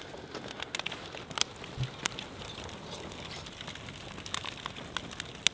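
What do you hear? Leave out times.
Cardboard box smoker burning in tall flames, crackling with many sharp pops over a steady rush.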